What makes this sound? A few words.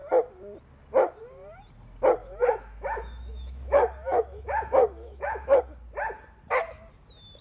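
dog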